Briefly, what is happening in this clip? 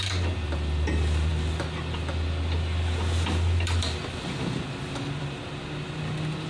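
Scattered small metallic clicks and taps of button head screws, lock washers and roll-in T-nuts being handled and fitted by hand into an aluminium extrusion frame.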